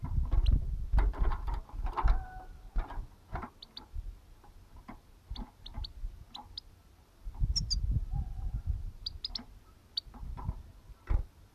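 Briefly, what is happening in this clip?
A caged European goldfinch giving a few short, high chirps among irregular clicks and knocks of movement in the cage.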